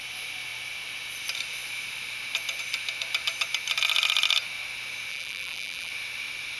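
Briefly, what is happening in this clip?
Opened hard disk drive powering up.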